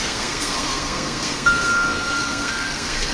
selva, carrer de noblesa, thunderstorm, rain & wind chimes
thunderstorm in the evening, the wind and the rain play with two wind chimes
soundmap international: social ambiences/ listen to the people in & outdoor topographic field recordings